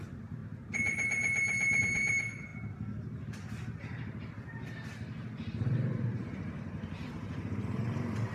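Steady low rumble of motor vehicle engines. A single high buzzing tone, like a buzzer or horn, is held for about a second and a half starting about half a second in.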